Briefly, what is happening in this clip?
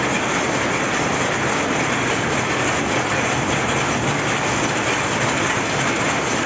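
Jacquard power loom running: a loud, steady, dense mechanical clatter that goes on without a break.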